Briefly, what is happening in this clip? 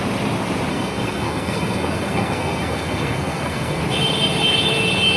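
Muddy floodwater rushing across a road as a steady noise.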